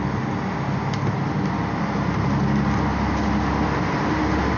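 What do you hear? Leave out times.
Enamelled copper wire coils being handled and pressed into the slots of an electric motor stator.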